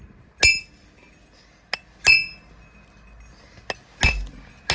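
Farrier's hammer striking the nails and steel shoe on a donkey's hoof: four sharp, ringing metal blows spaced unevenly, with two lighter taps in between.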